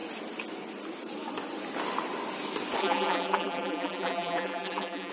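Table tennis rally: the plastic ball clicking off paddles and the table now and then, a few sharp ticks at uneven intervals over the steady din of a large echoing hall.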